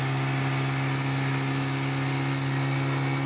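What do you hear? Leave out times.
Outboard motor of a wooden river canoe running steadily at cruising speed, with small shifts in pitch a few times.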